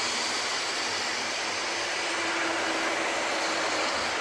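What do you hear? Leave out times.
00 gauge model trains running on track laid over carpet: small electric motors whirring and wheels running on the rails, a steady noise with a hum that rises and falls as the trains pass close by.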